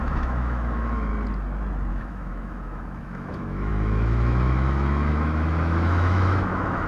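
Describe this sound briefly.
Stock exhaust of a Hyundai i20 Elite's 1.2-litre four-cylinder petrol engine on the move, heard right at the tailpipe.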